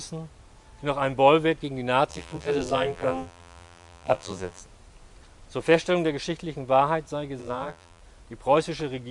Rede von Olaf Harms, Mitglied der Fraktion Die Linke, Bezirksversammlung Hamburg-Mitte, Vorsitzender der DKP
Hamburg, October 2009